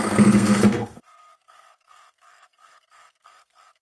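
Pro-Sew PS-198 sewing machine running steadily while top stitching through layers of cotton fabric beside a zip. It cuts off suddenly about a second in, and near silence follows.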